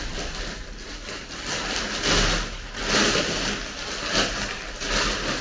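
Plastic shipping bag rustling and crinkling as it is torn open by hand, with a few louder rips and crackles about two, three, four and four and a half seconds in.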